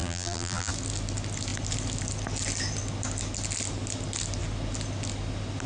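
Rustling and crinkling with a few sharp clicks as a baby handles a small toy in her hands.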